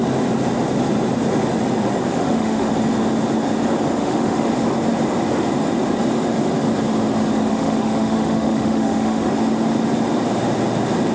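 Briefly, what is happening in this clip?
Roland Z602 light aircraft's engine and propeller running steadily in flight with rushing airflow, heard from inside the cabin as a constant loud drone.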